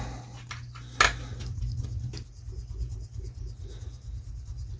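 A thumb rubbing and scrubbing on an anodized aluminium bread-machine paddle, trying to rub off the brass mark left by a scratch test. There is a sharp click about a second in.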